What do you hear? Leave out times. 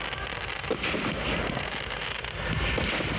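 Aerial display fireworks going off in rapid succession.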